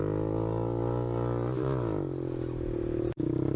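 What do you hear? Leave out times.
Kawasaki KLX110 pit bike's small single-cylinder four-stroke engine running as the bike is ridden.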